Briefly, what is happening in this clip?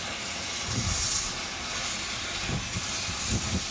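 USATC S160 2-8-0 steam locomotive passing close, its steam hiss growing steadily louder as it nears.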